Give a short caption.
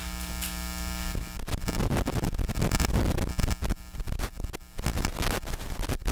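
Loud crackling and knocking noise picked up close at the microphones as the choir moves away from the stands.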